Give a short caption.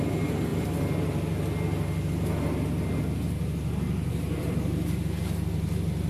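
Car engine idling steadily, a low, even hum, with a few faint clicks over it.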